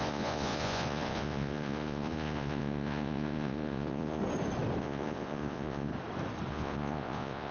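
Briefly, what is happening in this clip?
Airbus A320's IAE V2500 turbofan engines on landing: a loud, steady jet rumble as the airliner flares and touches down.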